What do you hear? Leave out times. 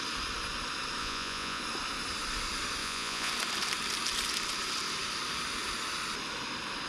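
Cheap screw-on gas canister stove burning under a pot, a steady, noisy hissing roar of the flame.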